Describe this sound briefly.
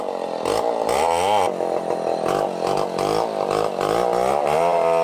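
Large two-stroke chainsaw ripping lengthwise along a big log, running hard with its engine speed rising and falling over and over as it cuts.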